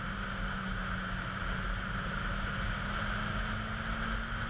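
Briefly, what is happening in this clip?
Suzuki GSX-R 750's inline-four engine running at a steady cruise, its note drifting gently up and down, under a constant rush of wind and road noise.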